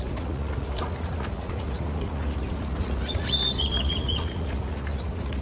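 A bird gives one short, high, wavering call about three seconds in, over a faint steady outdoor rumble. Faint ticks of a knife working on a small trout come and go.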